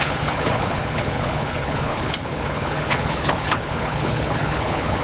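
Metal waffle irons and tongs clinking now and then as the irons are handled on the stove, over a steady low hum like an idling engine or burner.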